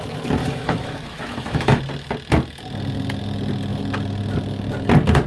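Ramtons 10 kg twin-tub washing machine's wash motor running with a steady hum that starts about three seconds in, driving the wash cycle. Before it come scattered clicks and knocks of the plastic lid, and two sharp knocks come near the end.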